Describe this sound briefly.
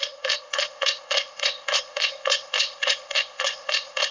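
Seth Thomas mechanical mantel clock ticking: a quick, even run of sharp tick-tocks that holds steady throughout.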